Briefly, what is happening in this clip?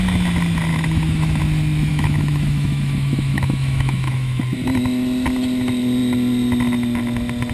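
Motorcycle engine at speed, heard from the rider's position over wind rush.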